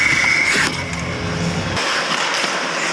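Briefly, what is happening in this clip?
Ice hockey play close around the goal: skate blades scraping and carving the ice, with frequent short clacks and knocks from sticks, puck and pads over a steady rink hum.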